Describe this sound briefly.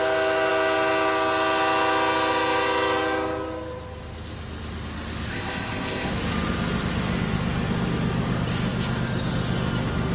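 Canadian National diesel freight locomotives sounding their air horn for a level crossing.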